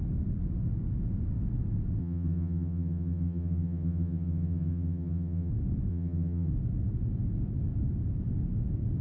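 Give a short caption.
Steady low rumble of engine and airflow noise inside the cabin of a Boeing 787-9 airliner in flight.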